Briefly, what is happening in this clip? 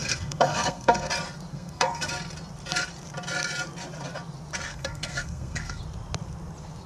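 Steel camp shovel scraping through a campfire's coal bed and tipping hot coals onto a cast-iron Dutch oven lid.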